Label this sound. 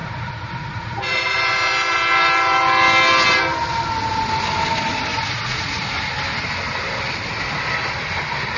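freight train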